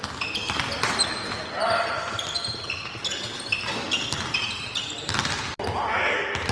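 Basketballs bouncing on a hardwood court, with short, high sneaker squeaks and players' indistinct voices in the gym.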